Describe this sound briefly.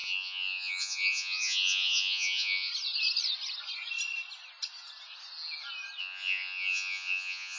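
Many small birds chirping and singing at once.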